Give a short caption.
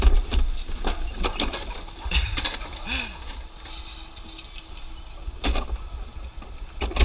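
Alpine coaster sled rolling slowly on its steel track, its wheels and the track mechanism giving irregular clicks and clunks over a low rumble.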